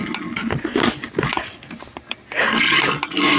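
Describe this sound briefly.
Scraping and rubbing handling noise with a few sharp clicks.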